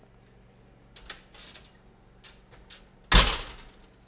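A few light clicks and rattles, then a kitchen oven door thudding once about three seconds in, as a tray of baked cookies is taken out of the oven.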